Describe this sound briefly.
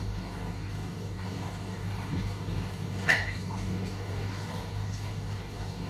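Steady rain falling.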